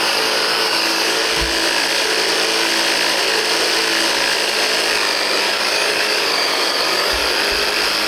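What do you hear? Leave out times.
Electric motor and gearbox driving a 3D-printed two-stage water jet pump, running steadily with a whine over a rushing wash of noise.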